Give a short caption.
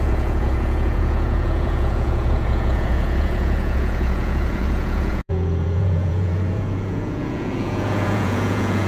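Heavy diesel machinery engine running with a low throb.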